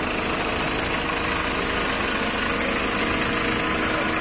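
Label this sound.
tractor engine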